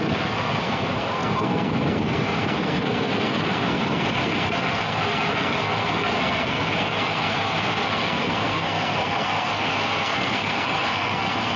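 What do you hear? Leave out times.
Chevrolet Silverado 1500 pickup's engine idling steadily.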